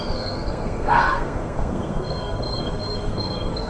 A lone fox in heat during a spring night in norway while birds are chirping their heads off